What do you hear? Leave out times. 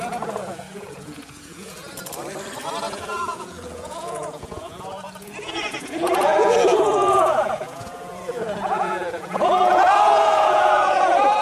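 A group of football supporters chanting and singing together from the sideline, with long drawn-out sung notes.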